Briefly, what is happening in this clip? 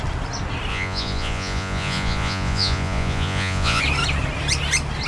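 Many small caged songbirds chirping and twittering together in a dense run of short, high calls.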